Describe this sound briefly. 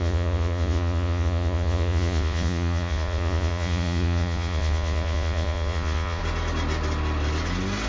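Sea-Doo jet boat's Rotax 717 two-stroke twin-cylinder engine running, freshly fitted with a new rotary valve and shaft and running smoothly.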